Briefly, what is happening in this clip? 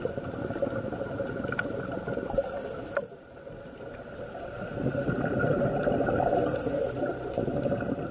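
Scuba regulator underwater.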